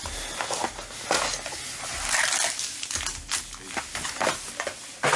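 Handling of a trading-card box and its wrapped card packs: the cardboard box being moved and set down and the packs rustling and crinkling, with a few sharp knocks.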